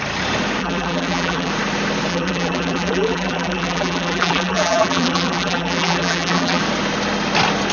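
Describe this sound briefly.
New Holland compact tractor engine running.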